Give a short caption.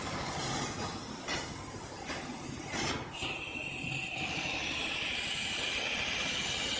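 LGK 63A air plasma torch on a CNC cutting table cutting steel sheet. The arc hisses loudly in several short bursts as it cuts small holes.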